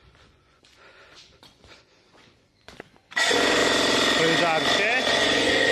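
Electric air compressor switching on about three seconds in and then running loud and steady, after a few faint clicks and handling sounds.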